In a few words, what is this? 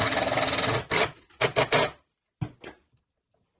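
cordless drill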